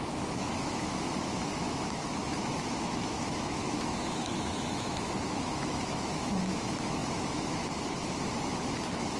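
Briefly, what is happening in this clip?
Fast stream rapids rushing steadily.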